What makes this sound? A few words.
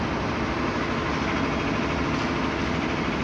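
train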